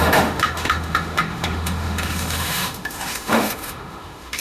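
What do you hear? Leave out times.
Steel bricklaying trowel clinking and scraping against bricks and mortar in irregular taps, some in quick runs.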